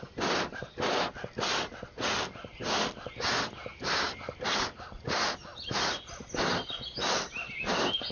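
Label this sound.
bellows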